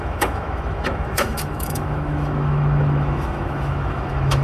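A few sharp metallic clicks and taps, about three, from parts being handled at the car's radiator support. Under them a low steady engine hum from a vehicle comes in after about a second and a half and holds.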